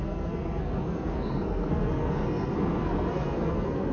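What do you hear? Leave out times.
A New York City subway train accelerates out of an underground station with a rising traction-motor whine over a steady wheel and rail rumble.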